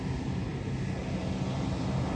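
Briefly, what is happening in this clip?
C-130 Hercules turboprop taxiing, its four engines and propellers running in a steady low drone with a constant hum.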